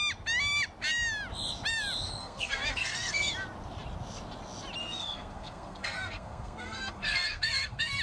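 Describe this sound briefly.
A flock of laughing gulls calling almost without pause, many short nasal calls overlapping.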